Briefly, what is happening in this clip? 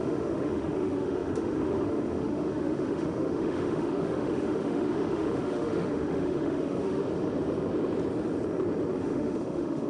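A few metal clanks from tongs handling a bundle of chainsaw chain.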